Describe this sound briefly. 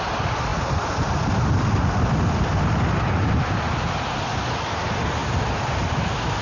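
Steady rush of wind over the microphone mixed with bicycle tyre hiss on a wet path, riding at speed.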